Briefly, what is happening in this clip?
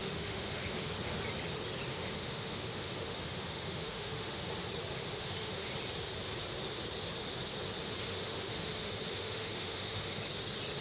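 Steady rumble of traffic on an elevated roadway.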